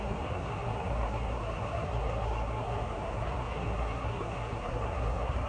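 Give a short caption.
A metal bow rake lightly scraping and scratching through loose topsoil over a steady background hum.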